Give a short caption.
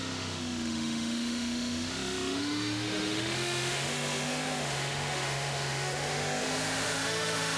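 Pulling tractor's engine at full throttle, hauling a weight-transfer sled, its pitch slowly climbing.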